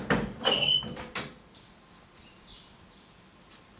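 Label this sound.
clothes hangers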